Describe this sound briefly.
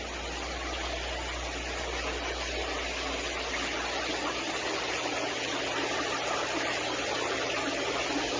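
Splashing water from a tiered fountain falling into its pool: a steady rush that grows gradually louder, over a low steady hum.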